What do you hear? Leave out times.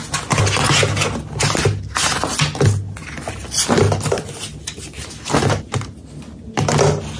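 Handling at a desk: paper and a booklet rustling.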